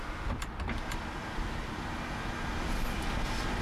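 Hyundai Palisade's electric rear sunshade motor running as the shade slides open over the rear glass roof. A few clicks come about a second in, then a steady motor hum runs until it stops just before the end.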